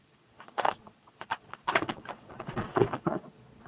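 Plastic flea collar being fitted around a small dog's neck: faint scraping and clicking as the strap is handled and pulled through its buckle, a few short sounds about half a second in and more through the second half.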